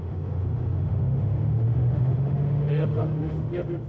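Diesel engines of armoured military vehicles running with a steady low rumble that swells a little midway. A brief voice is heard near the end.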